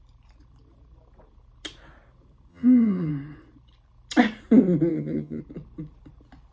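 A woman's wordless vocal sounds: a short low sound falling in pitch about three seconds in, then about two seconds of broken, laughing vocal sounds.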